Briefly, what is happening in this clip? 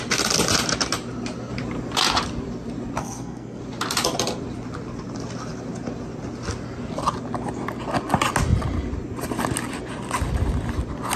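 A cardboard trading-card hanger box being handled and torn open. Irregular rustles, crinkles and taps.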